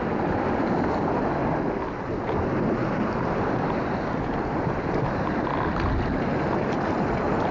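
Small sea waves washing over a flat rocky shore: a steady surf hiss.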